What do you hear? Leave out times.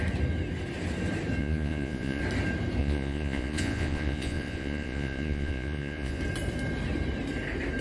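Long container freight train rolling past: a steady low rumble of wagons with a few sharp clicks of wheels over rail joints, and a thin high squeal that holds throughout.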